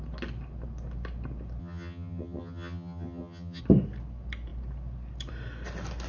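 Small mouth clicks and sips from a can of sparkling water, a single low thump about three and a half seconds in, then crackling and rustling near the end as hands tear apart a baked stromboli's crust in its paper-lined cardboard box.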